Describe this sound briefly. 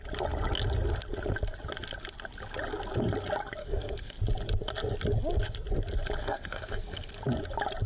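Water sloshing and gurgling around a submerged action camera.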